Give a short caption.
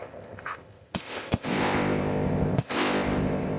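Aerial salute firework shells going off.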